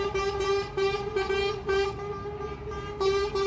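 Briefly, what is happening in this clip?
Vehicle horns sounding almost without pause on one steady note, over the rumble of truck engines and passing traffic.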